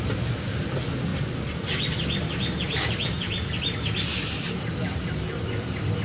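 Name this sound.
bird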